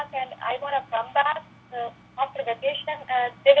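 Speech only: a caller talking over a conference-call telephone line, with the thin sound of a phone connection.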